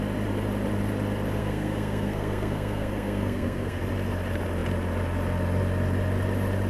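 Motorcycle engine running at a steady, even pitch while the bike is ridden.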